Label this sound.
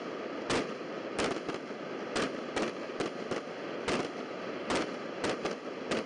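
fireworks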